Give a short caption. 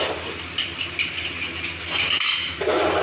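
Aluminium pressure cooker being opened: scattered metallic clicks, scrapes and clanks as the lid is twisted free and lifted off the pot rim, over a steady low hum.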